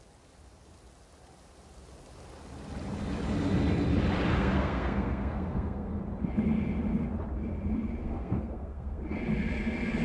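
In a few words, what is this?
breathing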